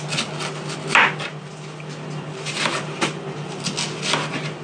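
Kitchen knife chopping an onion on a plastic cutting board: a handful of uneven knife strikes against the board, the loudest about a second in.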